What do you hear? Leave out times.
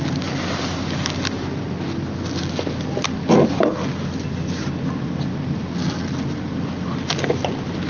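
Hands crumbling and pressing gritty concrete pieces in cement water in a plastic tub.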